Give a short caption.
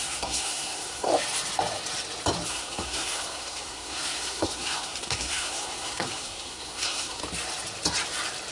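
Beef cubes and onions sizzling as they fry in a wok, stirred with a metal slotted spoon that scrapes and knocks against the pan over and over at an uneven pace.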